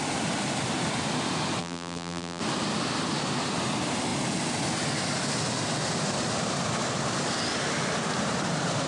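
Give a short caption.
Rushing water of a rocky mountain stream spilling over small waterfalls and cascades.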